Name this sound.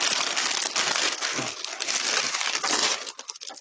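plastic wrapper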